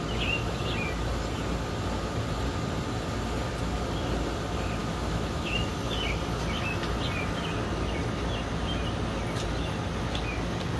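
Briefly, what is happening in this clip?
Small birds chirping in several short runs of quick, pitch-bending calls, over a steady low outdoor rumble.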